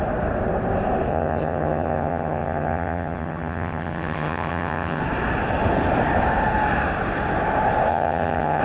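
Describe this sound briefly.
Steady outdoor rumble of wind and road traffic.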